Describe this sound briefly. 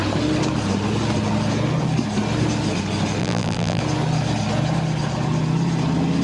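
V8 engine of a modified Land Rover Defender working hard as the truck crawls over rocks, revving up and down.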